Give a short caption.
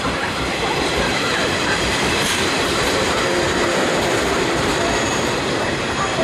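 JR 107 series six-car electric train pulling into the platform and braking to a stop.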